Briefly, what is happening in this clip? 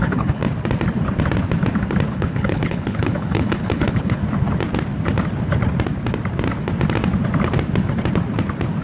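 Aerial fireworks display.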